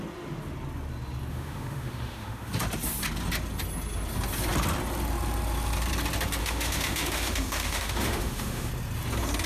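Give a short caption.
Mack LE garbage truck with an Amrep Octo automated side-loader arm, its diesel engine running steadily with repeated metal clanks and knocks from the arm and carts.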